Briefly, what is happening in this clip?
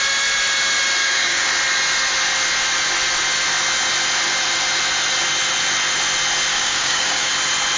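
Parkside PSTK 800 C3 800 W jigsaw running loud and cutting through wood, with a steady high motor whine over the rasp of the blade.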